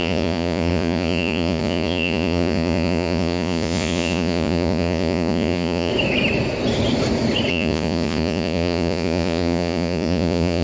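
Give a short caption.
Steady rain on a nylon tent, heard from inside the tent.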